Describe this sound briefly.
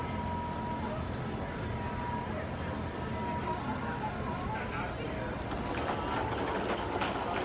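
A steady rumbling noise like a vehicle in motion.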